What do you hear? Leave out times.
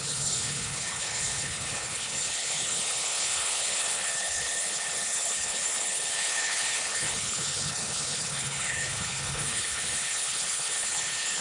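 Dyson Airwrap styler with a 30 mm curling barrel blowing steadily: a rush of air with a steady high-pitched motor whine, the airflow shifting slightly as hair is wound onto and pulled off the barrel.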